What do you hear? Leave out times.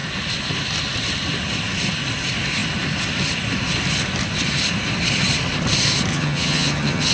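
Two NGG16 2-6-2+2-6-2 Garratt steam locomotives starting a freight train: loud hissing steam around the cylinders.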